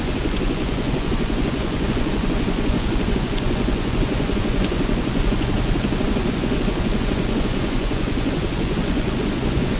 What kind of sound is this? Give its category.
Soundscapes > Nature